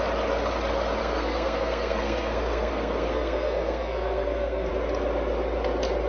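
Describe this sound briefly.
O-gauge model trains running on three-rail FasTrack: a steady whirr and hum of the locomotives' motors and wheels on the track.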